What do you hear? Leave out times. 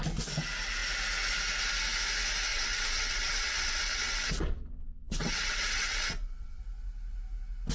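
Passenger railway carriage's pneumatic flush toilet cycling after its button is pressed: a click.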